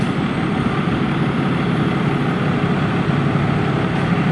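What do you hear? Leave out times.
Pierce fire engine's diesel running.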